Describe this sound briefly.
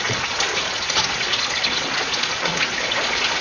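Steady trickling, running water.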